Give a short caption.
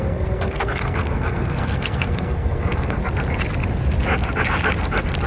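Siberian husky panting while walking at heel.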